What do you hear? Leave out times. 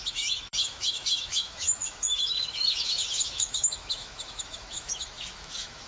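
A flock of finches chirping and twittering continuously, many quick high chirps and short trills overlapping from several birds at once.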